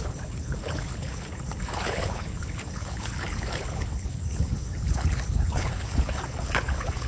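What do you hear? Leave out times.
Shallow floodwater sloshing and splashing in irregular swishes as someone wades and works in it, over a steady low rumble.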